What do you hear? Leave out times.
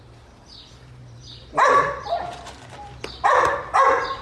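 Rottweiler barking in quick runs of three to five barks.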